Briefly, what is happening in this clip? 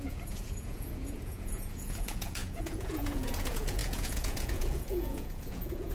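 A flock of domestic pigeons cooing: many short, low coos, overlapping and repeating throughout. A few brief louder bursts of noise break in.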